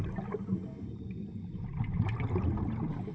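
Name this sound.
diver's exhaust bubbles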